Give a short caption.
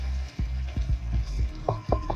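Food sizzling in a wok while a wooden spatula stirs it, with irregular taps and scrapes of the spatula against the pan over a steady sizzle.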